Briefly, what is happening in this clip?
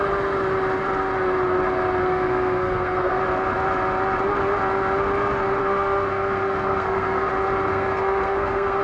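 A racing sidecar outfit's engine heard onboard, accelerating hard with its pitch climbing through several upshifts, each marked by a short drop in pitch.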